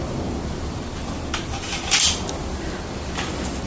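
A few small clicks and rustles of hands handling a plastic Cheerson CX-20 quadcopter and its cables, the loudest a short sharp click a little after halfway.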